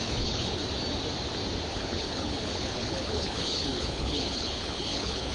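Summer forest ambience: a steady high buzz of insects that swells and fades, with faint voices of people talking in the distance.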